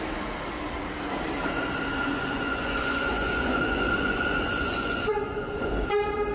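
R179 subway train pulling into the station: a steady high squeal from the wheels sets in after a couple of seconds, with three short bursts of hiss. Near the end, a pitched tone sounds twice in quick succession.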